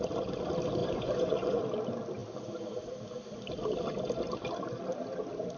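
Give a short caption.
Scuba diver breathing through a regulator, heard underwater.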